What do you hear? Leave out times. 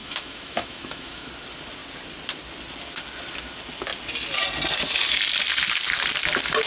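Rice grains sizzling as they fry in a pan over a wood fire, stirred and scraped with a wooden spoon.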